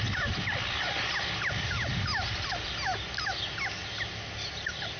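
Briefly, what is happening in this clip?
Beagle puppy giving faint, short, high whimpers and squeaks, most falling in pitch.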